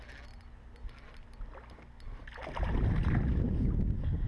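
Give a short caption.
A hooked bass splashing at the surface as it is played in beside a kayak.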